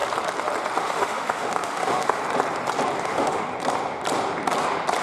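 Audience applauding in a hall. About two-thirds of the way through it settles into steady rhythmic clapping, about two claps a second.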